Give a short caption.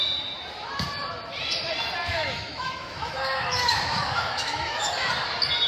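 Volleyball rally in a gym: the ball is struck sharply several times, each hit echoing in the hall, while players call out and spectators chatter.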